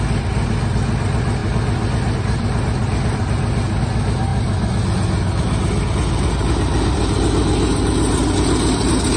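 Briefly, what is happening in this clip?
An M3A1 Stuart light tank's Continental W670-9A seven-cylinder radial engine idling steadily and loudly.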